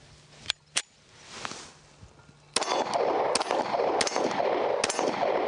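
Gunshots from a Springfield Armory Ronin Operator 1911 pistol firing 230-grain .45 ACP rounds: a few single shots in the first half, then, from about halfway in, a string of shots roughly every half second over a louder steady rushing noise.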